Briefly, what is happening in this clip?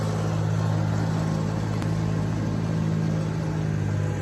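Massey Ferguson 1020 compact tractor's three-cylinder diesel engine running as the tractor drives past.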